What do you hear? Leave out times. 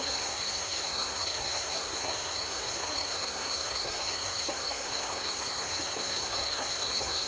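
River water flowing steadily, with crickets chirping in a continuous high-pitched pulsing trill above it.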